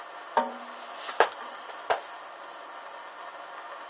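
Bra fabric burning at a small flame, giving three sharp pops or snaps over a steady background hiss, the second one the loudest.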